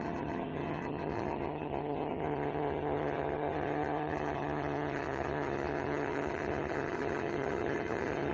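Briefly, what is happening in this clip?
A vehicle motor running at a steady pitch.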